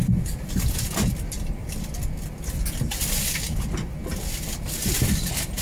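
Steady low rumble inside a parked Airbus A320's cabin, with a few faint knocks and clicks.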